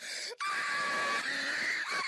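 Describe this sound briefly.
Hysterical, very high-pitched laughter from a man.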